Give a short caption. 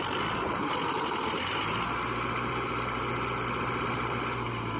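Kubota MU4501 tractor's four-cylinder diesel engine running while the tractor is stuck in a muddy canal, working to get out.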